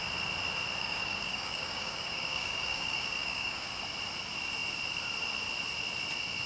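Steady chorus of night insects, a continuous high trill with no breaks, over a low rumble of distant traffic.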